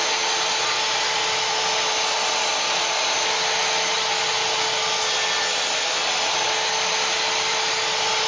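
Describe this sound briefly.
Sliding miter saw with its blade running, making a shallow cut into half-inch aluminum plate: a loud, steady motor whine mixed with the blade cutting the metal.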